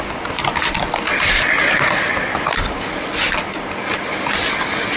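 Computer keyboard typing: irregular, scattered keystrokes, with a couple of louder clacks around the middle.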